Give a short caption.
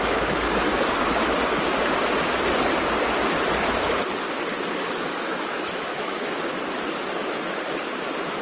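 Shallow stream riffle rushing steadily over stones, a constant hiss of moving water.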